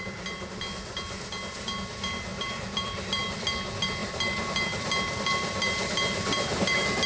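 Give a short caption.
Saxon IV K narrow-gauge steam locomotive 99 582 approaching with a train, its exhaust chuffing in a steady beat and a steady high tone heard over it, getting louder.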